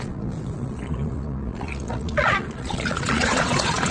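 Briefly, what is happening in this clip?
A large foam block sponge squeezed and released again and again in plain rinse water in a plastic basin.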